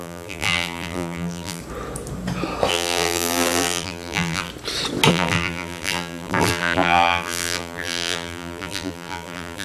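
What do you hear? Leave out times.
A spoon clinking and scraping against a glass bowl while instant rice is stirred into leftover spicy ramen broth, with sharp clicks throughout and chewing in between.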